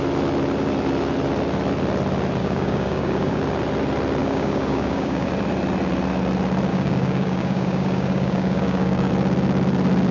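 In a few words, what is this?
airplane engine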